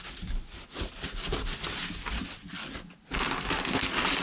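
A hand rubbing and scrubbing at a scorched tyre mark on a painted wooden board, wiping it off. About three seconds in it pauses, then louder handling noise follows as the wiring is picked up.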